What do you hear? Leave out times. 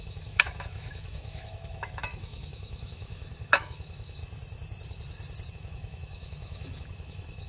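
Metal cooking pots and utensils clinking and knocking now and then, about eight sharp strikes, some ringing briefly, over a steady low rumble.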